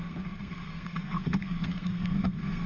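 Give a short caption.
Albacore sailing dinghy moving fast through choppy water.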